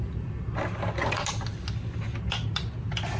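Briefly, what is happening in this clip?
Light plastic clicks and taps of Heroclix miniatures on their plastic dial bases being handled and set down among the other figures, over a low steady hum.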